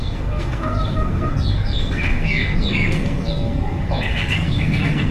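Young poultry, chicks and ducklings, peeping over and over: short, high peeps that fall in pitch, several a second, with a few lower calls in between around the middle.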